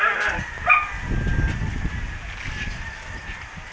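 A short high yelp about a second in, then low rumbling handling noise on the microphone as the handheld camera is swung about.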